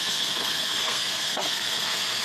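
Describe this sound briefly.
Steady, high-pitched drone of a forest insect chorus.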